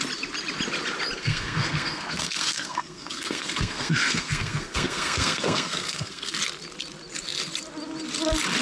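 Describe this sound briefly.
Close, irregular rustling and crackling of burnt forest-floor litter as morel mushrooms are cut with a small knife and picked by hand.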